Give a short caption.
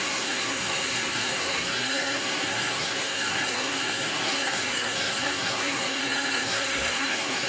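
Countertop blender motor running at a steady speed, puréeing strawberries into a liquid.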